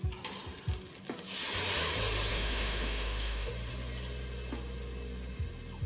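Water poured into a pressure cooker of onions frying in hot ghee and oil: after a few light knocks of the ladle, a loud sizzling hiss bursts up about one and a half seconds in as the water hits the hot fat, then slowly dies down as the pan cools.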